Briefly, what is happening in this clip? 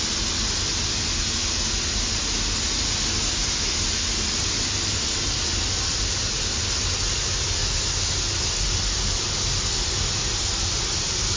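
Steady, even hiss of steam from a small vertical-boilered steam locomotive, with a low rumble beneath it.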